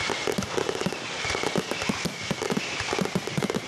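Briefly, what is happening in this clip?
Fireworks going off.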